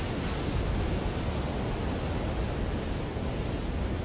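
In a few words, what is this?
wind and sea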